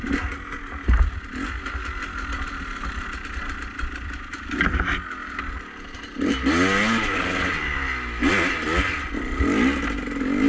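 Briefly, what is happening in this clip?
Enduro dirt bike engine running low.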